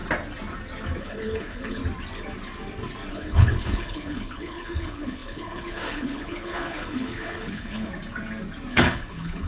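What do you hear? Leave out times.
Water running steadily from a pipe outlet into a trough of floating plants, with a few sharp knocks.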